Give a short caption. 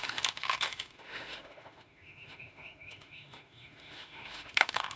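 Fingers digging and scraping through coarse volcanic sand (pasir Malang) potting medium in a plastic pot, a gritty rustling in three bursts with a sharp click in between. A small bird chirps in a short run of quick high notes in the quieter middle.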